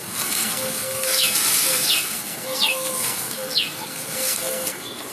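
Dry straw rustling and crackling as bundles are pulled from a stack, loudest in the first half. Over it a bird gives four short falling whistles, a little under a second apart, and a short low note repeats in the background.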